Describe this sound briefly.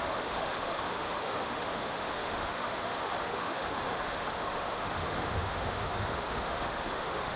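Mountain stream water of the young Isar near its source, rushing and gurgling over stones.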